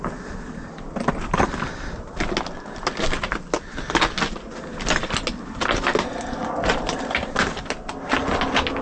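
Hiker's footsteps on the trail: a string of sharp, irregular clicks and crunches, roughly a pair of strikes every second.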